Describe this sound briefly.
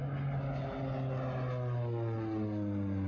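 OV-10 Bronco's twin Garrett T76 turboprops with their propellers, loud in a display pass, the propeller drone dropping steadily in pitch as the aircraft goes by.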